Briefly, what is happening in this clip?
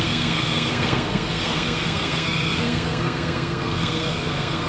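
Volvo 235EL crawler excavator's diesel engine running under load as the boom and bucket dig in clay.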